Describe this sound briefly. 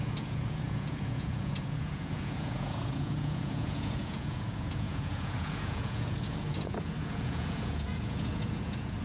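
Engine and road noise heard from inside a crowded passenger jeepney in motion: a loud, steady low rumble with voices in the background.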